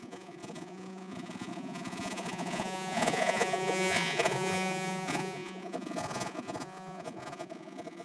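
Yamaha 175 dirt bike engine revving, its pitch rising and falling in quick swings, loudest about three and a half to four and a half seconds in as the bike pulls away close by, then fading as it rides off.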